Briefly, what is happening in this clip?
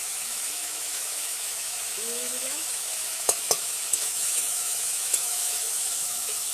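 Tomatoes and green chillies sizzling in hot oil in a metal kadai, stirred with a flat metal spatula.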